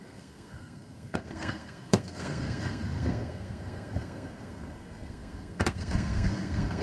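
Aerial firework shells bursting: three sharp bangs, two close together in the first couple of seconds and a third near six seconds. Each is followed by a low rumbling echo.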